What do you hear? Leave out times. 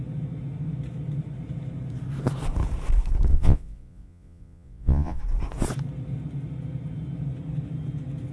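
Recorded airplane cabin noise, a steady low rumble, heard muffled from inside the ear cups of Sony WH-CH710N noise-cancelling headphones through an in-ear microphone.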